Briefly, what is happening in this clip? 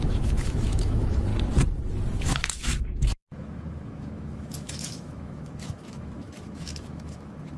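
Hands squishing and poking a thick metallic slime, giving a rapid, irregular series of sticky clicks and pops.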